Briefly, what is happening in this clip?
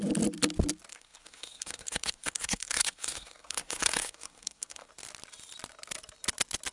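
Hand plane cutting along the edge of a wooden board held in a bench vise.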